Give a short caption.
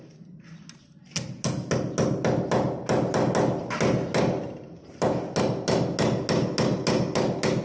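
Hammer driving small nails to fix the metal anchor tabs of an aluminium window frame into the brick and mortar.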